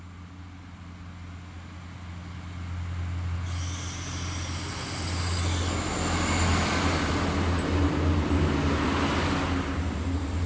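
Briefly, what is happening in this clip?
Irish Rail diesel multiple-unit train pulling into a station platform.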